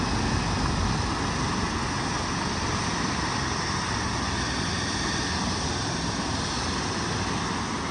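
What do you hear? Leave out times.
Airbus H135 twin-turbine helicopter settling onto the helipad.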